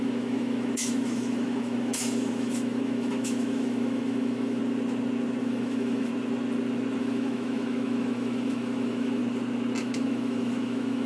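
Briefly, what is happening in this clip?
A steady, low machine hum, with several sharp clicks scattered through it.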